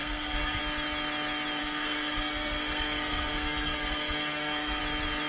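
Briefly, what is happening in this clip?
Steady electrical hum made of several fixed tones that never change, over a low, uneven rumble.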